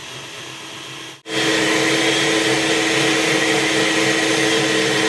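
Countertop blender motor running, frothing hot milk. About a second in, the sound drops out briefly and comes back much louder, a steady whir with a fixed-pitch hum.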